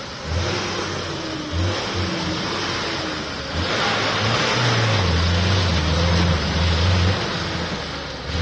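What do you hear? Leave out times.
Off-road 4x4's engine revving up and down hard under load while stuck in deep mud, its wheels spinning without getting out.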